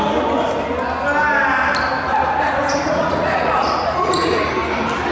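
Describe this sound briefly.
Echoing gym: a basketball bouncing several times on the hardwood floor amid indistinct talking and calling out from players and onlookers.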